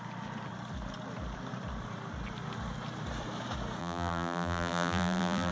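Mercedes G-Class off-road vehicle's engine running as it crawls through deep mud, getting louder from about halfway through as it comes closer.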